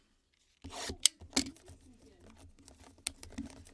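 Hands rubbing and shifting a cardboard trading-card box, a scratchy rustle with a couple of sharp clicks about a second in.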